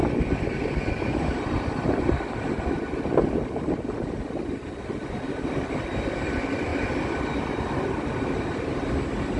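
A TransPennine Express passenger train rolling along the platform, with steady wheel and running rumble and a faint high whine held over it. There is a brief knock about three seconds in.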